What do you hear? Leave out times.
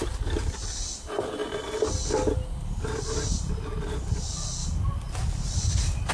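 Heavy urn-shaped fountain base being tilted and shifted on its slab: rough grinding scrapes and knocks.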